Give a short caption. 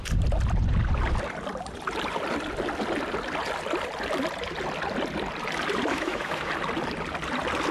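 Paddle strokes in the water and water rushing and splashing around an inflatable stand-up paddleboard moving downriver.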